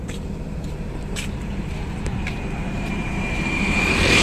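A motor vehicle approaches and passes close by, growing louder to a peak near the end and then easing off, with a thin steady whine in its sound, over a steady low engine rumble.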